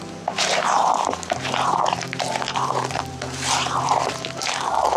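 Irregular crisp crunching and scraping sounds with many sharp clicks, starting about half a second in.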